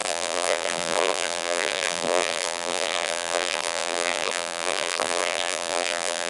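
Gillnet running line being pulled in hand over hand through gloved hands at a hole in lake ice: faint, irregular rustles and small ticks.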